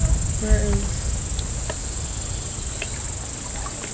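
Insects trilling, a continuous high-pitched shrill, with low wind rumble on the microphone at the start.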